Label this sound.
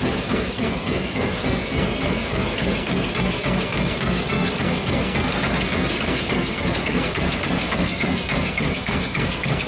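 punch press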